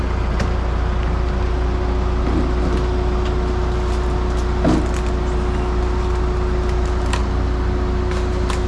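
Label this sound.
ambience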